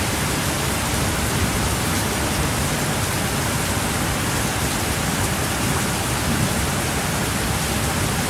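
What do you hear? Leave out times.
Heavy tropical rain falling steadily on garden foliage and a wet tiled terrace: an even, unbroken hiss.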